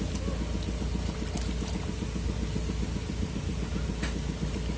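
Steady low rumble of a small engine or motor running at an even idle, with a few faint splashes of water as a hand works a cotton pad in a plastic tub.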